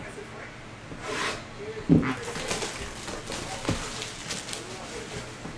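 Hands handling and unwrapping a plastic-wrapped trading-card hobby box. There is a rustle of wrap about a second in, then a sharp knock on the cardboard box, the loudest sound, followed by lighter taps and crinkles.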